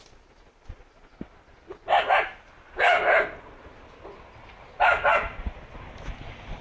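A dog barking: three pairs of short, quick barks, starting about one and a half seconds in and again a second and three seconds later.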